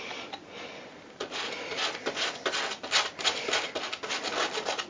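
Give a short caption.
A stiff, worn paintbrush scrubbing black poster paint onto masking tape in rapid short scratchy strokes.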